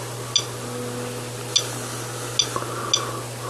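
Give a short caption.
Handheld radiation dosimeter beeping at irregular intervals, about twenty short sharp beeps with a few longer ones. It is registering radiation from a rain sample wiped off a windshield, while its reading climbs to about 0.5 µSv/h, flagged as high radiation background. A faint steady low hum lies underneath.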